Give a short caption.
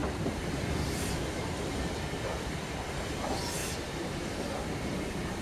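Steam-hauled passenger train running, heard from an open carriage window.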